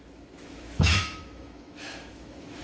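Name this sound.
barbell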